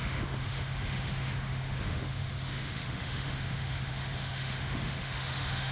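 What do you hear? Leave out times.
Combine harvester running steadily while shelling corn in the field: a constant engine drone with a steady low hum.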